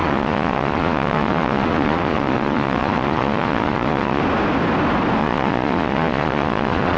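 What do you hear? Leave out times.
Steady, even drone of a Cessna T310R's two turbocharged six-cylinder engines and propellers in flight, heard inside the cabin.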